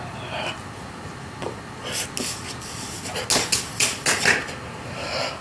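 A person's sharp snapping sounds, a quick run of about five in a second about halfway through, with soft breathy puffs before and after.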